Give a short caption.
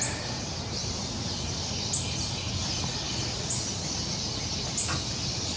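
Woodland birdsong over a steady high hiss.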